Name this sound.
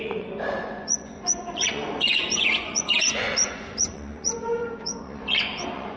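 budgie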